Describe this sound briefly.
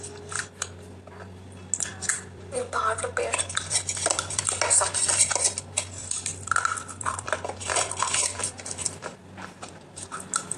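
Fingers working thick, wet clay paste on a steel plate: many small clinks and scrapes against the metal, with sticky, squelching eating sounds.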